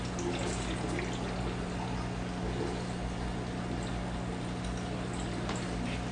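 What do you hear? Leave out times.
Touch tank's water circulation running: water pouring and trickling into the tank over a steady low hum, with a few faint clicks.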